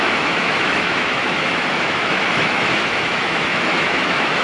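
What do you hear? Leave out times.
Large waterfall: a steady, loud rush of falling water.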